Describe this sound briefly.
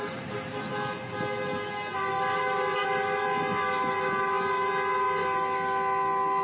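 Car horns honking.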